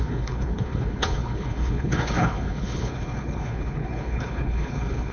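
Light clicks and taps as a 50 g stainless-steel calibration weight is lifted and set back down at a corner of an analytical balance's weighing pan for a corner-load test, over a steady low room hum.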